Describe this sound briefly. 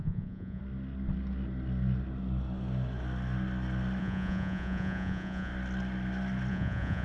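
Mercury outboard motor on an inflatable dinghy running at a steady speed, with water rushing past the hull.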